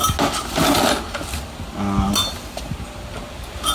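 Small hard objects clinking and knocking together as items are handled and rummaged through, with a few sharp knocks in the first second and a half, then quieter.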